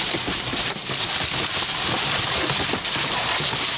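Rummaging through a dumpster full of cardboard and crumpled paper: continuous rustling and crinkling of paper and cardboard, with many small knocks and clicks of scrap being shifted.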